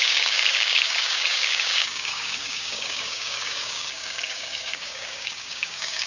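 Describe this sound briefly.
Snakehead fish steaks frying in mustard oil in a wok, a steady loud sizzle.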